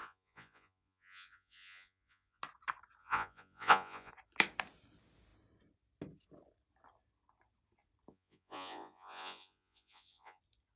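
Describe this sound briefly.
Small plastic containers and glitter tubes being handled and tapped, with glitter and sequins sprinkled onto slime in a tray: scattered sharp plastic clicks and short crackly rustles, separated by near silence.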